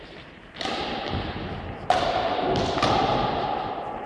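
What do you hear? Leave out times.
Badminton rackets striking shuttlecocks.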